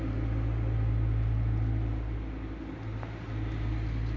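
Steady low mechanical hum of a running engine or machine on a building site, with a faint tick about three seconds in.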